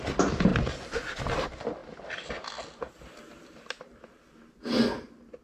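Close breathing and rustling of clothing and gear with a few small knocks, dying away to quiet; one short, sharp breath out or sniff about four and a half seconds in.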